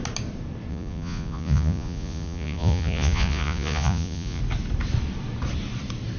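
Typing on a computer keyboard: scattered key presses and sharp clicks in short spurts, with a few dull thumps between about one and a half and four seconds in.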